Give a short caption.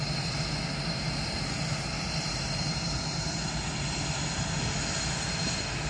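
Northrop F-5 fighter jets' turbojet engines idling, a steady high whine over a continuous low rumble.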